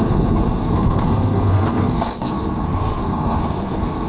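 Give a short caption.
Hitachi hydraulic excavator's diesel engine running steadily under load as the bucket works loose soil, with occasional clanks and rattles from the bucket and arm.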